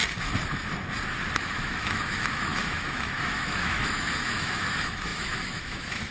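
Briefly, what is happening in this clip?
Stormy sea breaking and crashing on rocks, with strong wind on the microphone, a steady rushing noise.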